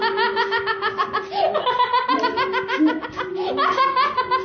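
High-pitched cackling laughter of the kuntilanak ghost: fast runs of laugh syllables, each run starting with a rising squeal, over a steady held tone.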